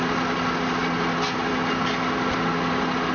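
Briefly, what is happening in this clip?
Fire engine's diesel engine running steadily at a constant speed, an even hum with a few faint clicks over it.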